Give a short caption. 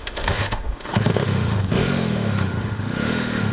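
Small MRF pitbike engine revving up and down as the three-wheeled bike is ridden, its pitch rising and falling.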